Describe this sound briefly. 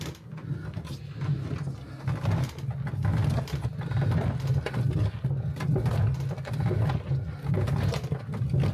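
A long wooden paddle beats and stirs a thick, sticky sugar-and-egg-white halva mass in a large metal cauldron. It makes a continuous run of low squelching strokes, with the paddle scraping against the pot's sides.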